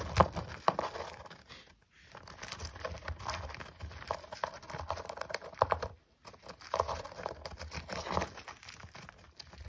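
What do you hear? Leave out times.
A hamster gnawing at a peanut in its shell, mixed with the crackle and rustle of crumpled paper bedding as it shifts about.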